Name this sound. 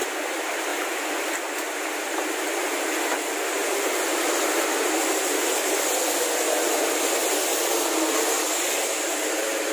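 rain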